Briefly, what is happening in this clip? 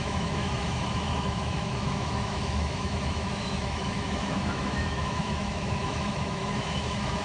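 Heavy freight train of empty iron-ore hopper wagons rolling past with a steady rumble and rattle of wheels on rails.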